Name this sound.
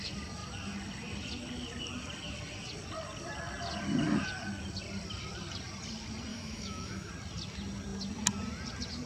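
dog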